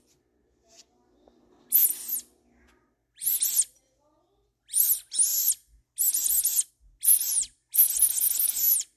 Sound effects > Objects / House appliances
TOYMisc-CU Squeaky Toy Block Nicholas Judy TDC
A squeaky toy block.